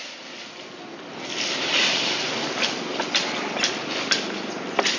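Dry leaf litter rustling, then a string of sharp, uneven crackles as leaves are stepped on and crushed underfoot.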